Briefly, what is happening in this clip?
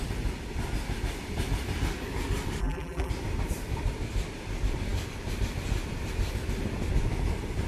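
Loaded open freight wagons running past at speed.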